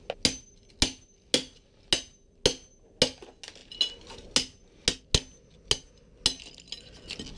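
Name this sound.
hammer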